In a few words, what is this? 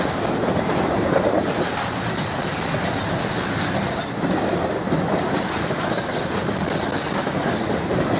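freight train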